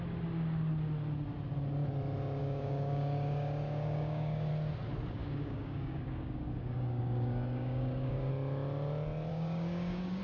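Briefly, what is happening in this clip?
Racing sidecar outfit's engine under power on a circuit, heard from a camera on its front fairing.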